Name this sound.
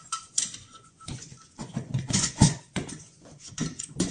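hand tools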